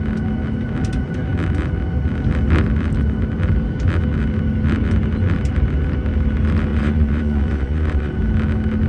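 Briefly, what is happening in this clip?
Airliner engine noise heard inside the passenger cabin.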